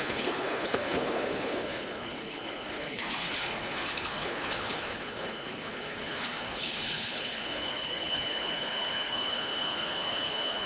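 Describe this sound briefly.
Corrugated iron rollforming line with its rotating guillotine running.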